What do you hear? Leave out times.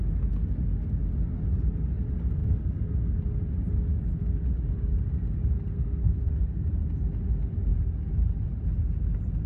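Cabin noise of an Airbus A319 landing: a loud, steady low rumble as the airliner touches down and rolls out along the runway with its wing spoilers raised.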